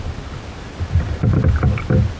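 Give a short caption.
Water lapping and knocking against a fishing kayak's hull.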